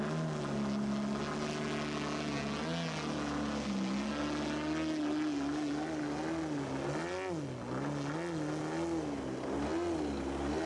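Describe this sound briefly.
The engine and propeller of a 123-inch AJ Aircraft Laser giant-scale aerobatic RC plane in flight.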